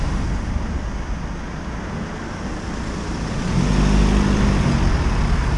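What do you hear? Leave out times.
Street traffic noise: cars passing on a town road.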